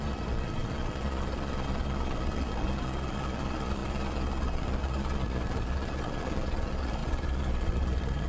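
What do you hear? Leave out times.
Steady low rumble of a helicopter's rotor and engine heard from on board.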